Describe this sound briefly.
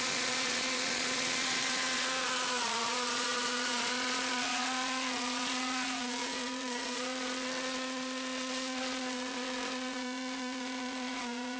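Model pulsejet engine on an RC boat popping in short uneven bursts.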